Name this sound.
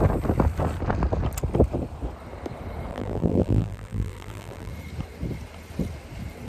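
wind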